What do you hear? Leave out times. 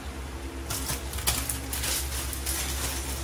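A steady low hum.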